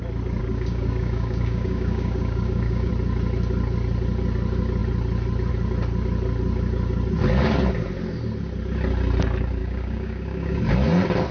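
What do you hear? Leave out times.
2005 Volvo S60 2.5T's turbocharged inline-five running through a straight-piped 2.5-inch mild steel catback. It idles steadily.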